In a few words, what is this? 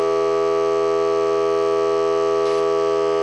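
air compressor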